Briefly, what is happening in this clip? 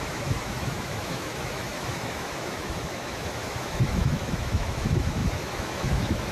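Monsoon runoff spilling over a concrete weir and splashing down among rocks: a steady rush of water.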